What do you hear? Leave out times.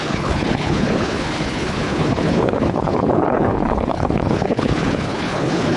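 Wind rushing over the camera's microphone in flight under a towed parasail.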